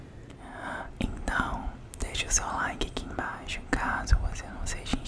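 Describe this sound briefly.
Whispering very close to a microphone, broken again and again by short, dry mouth clicks and smacks.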